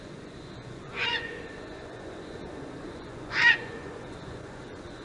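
Heron calls: two short, pitched calls about two and a half seconds apart, the second louder.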